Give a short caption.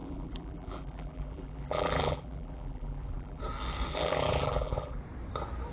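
Person making snoring sounds.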